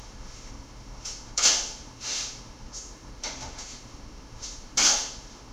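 Graphite pencil scratching across sketchbook paper in a series of short shading strokes, with two louder strokes about one and a half seconds in and about four and a half seconds in.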